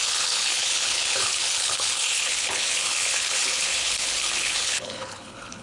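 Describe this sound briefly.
Stir-fried tofu and tempeh in sauce sizzling in a non-stick frying pan while a spatula stirs them, with scattered clicks of the spatula against the pan.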